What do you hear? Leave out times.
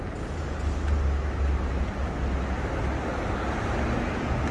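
Steady city traffic rumble.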